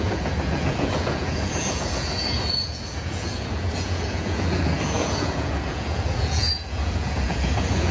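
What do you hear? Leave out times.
Covered hopper cars of a freight grain train rolling past, a steady rumble of steel wheels on the rails with brief high-pitched wheel squeals a few times.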